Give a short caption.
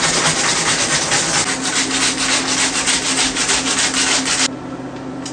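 Food sizzling in a frying pan.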